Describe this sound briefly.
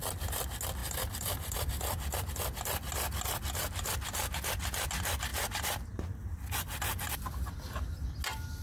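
Tomatoes being grated on a metal grater.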